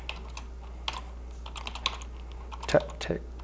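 Computer keyboard typing: irregular, quick keystrokes as a terminal command is entered, over a steady low electrical hum.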